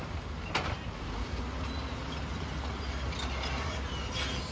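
Heavy diesel engines of tracked excavators and a crawler bulldozer running steadily with a deep low rumble. There is a sharp knock about a second in, and a few lighter knocks near the end.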